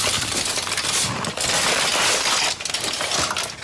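Aluminium foil wrapper crinkling loudly close to the microphone as a taco is unwrapped from it. The dense crackle thins into separate crinkles in the last second or so.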